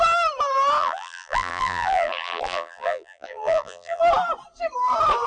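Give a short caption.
A woman screaming and wailing in distress.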